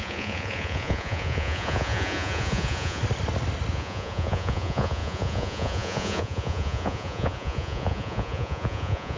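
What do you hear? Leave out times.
Wind buffeting the microphone of a Yamaha motor scooter riding at about 40 km/h, with the scooter's engine and road noise steady underneath.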